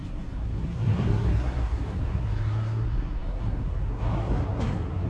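Songthaew (pickup-truck shared taxi) engine running with road traffic noise, a steady low drone whose pitch shifts slightly now and then.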